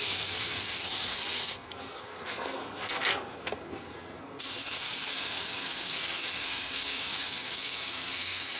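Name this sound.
spray can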